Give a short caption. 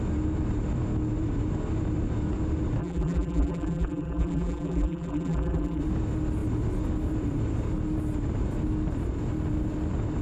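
Turbocharged engines of an Outer Limits performance powerboat running at speed: a steady drone with a high whine, over the rush of wind and water.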